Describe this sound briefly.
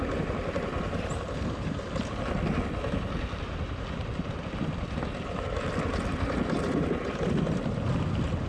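Motorcycle running while being ridden, with wind rushing and buffeting over the microphone.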